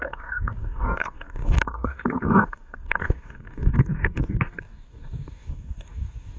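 Water sloshing and gurgling around a camera that is dipped underwater and brought back up through the surface, with irregular muffled rumbles and splashes that settle down near the end once it is clear of the water.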